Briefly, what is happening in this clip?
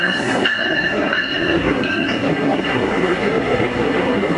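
NJ Transit commuter train sounding its horn in two blasts.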